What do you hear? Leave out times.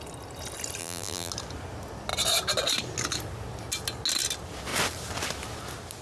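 Water poured from a bottle into a small metal camp kettle.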